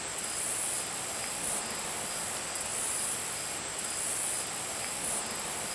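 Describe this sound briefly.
Summer insects chirring in a steady, high-pitched chorus that pulses at an even rhythm.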